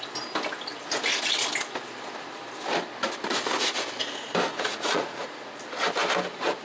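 Water being poured over beef bones in a pot, heard as a series of short splashes and drips with quiet gaps between them.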